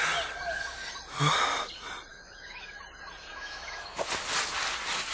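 Gasping, heavy breaths from a young male anime character, over forest ambience with small birds chirping in the first second.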